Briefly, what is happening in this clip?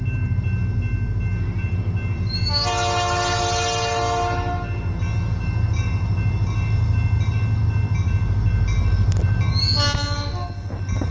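Wisconsin & Southern diesel locomotive's air horn sounding for a grade crossing: a long blast, a short one.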